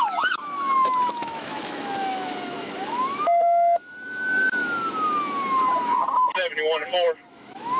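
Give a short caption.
Police car sirens sounding.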